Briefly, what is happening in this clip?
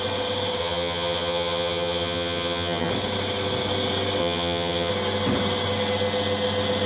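Electric horizontal band sawmill running and sawing an olive ash log: a steady hiss from the band blade over motor hum and a constant whine.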